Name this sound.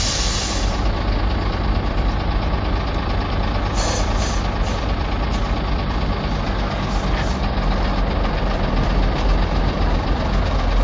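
dump truck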